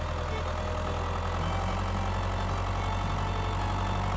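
Tractor engine running steadily at an even pace, a deep drone.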